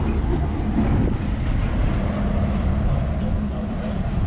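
Steady low rumble of road traffic crossing a concrete bridge, with a faint engine hum.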